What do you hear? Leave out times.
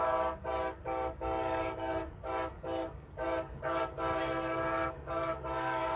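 Siemens Charger locomotive of an NCTD Coaster train sounding its multi-chime air horn in a hornshow.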